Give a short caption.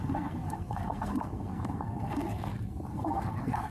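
Water sloshing and trickling, broken by scattered knocks and splashes.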